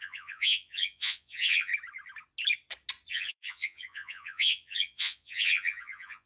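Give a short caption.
Male budgerigar warbling: a continuous high-pitched run of chirps, chatter and sharp clicks, broken by a few short pauses.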